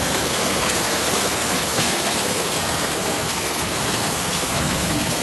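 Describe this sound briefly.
Steady, even hiss like falling rain.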